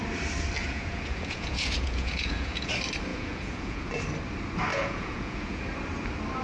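XY-OQ-7000A automatic napkin folding machine running with a steady low hum, with irregular clicks and rustles from the folded paper napkin stacks on its output table, the loudest a little past four and a half seconds in.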